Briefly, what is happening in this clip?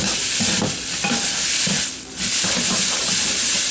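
Noodles sizzling in hot oil in a wok as they are tossed and stirred with chopsticks and a wooden spatula, with sharp knocks of the utensils against the pan.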